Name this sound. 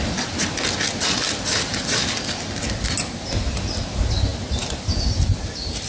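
bark scraping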